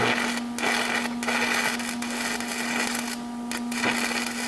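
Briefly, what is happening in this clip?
Stick-welding arc from a 1/8-inch 7018 electrode run at about 105 amps DC electrode-positive on an Everlast MTS 210S welder, laying a fillet weld on steel.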